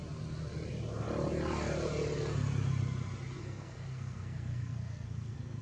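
A faint, distant engine passing by: a low hum that swells about two seconds in, with a sweep in pitch, and then fades away.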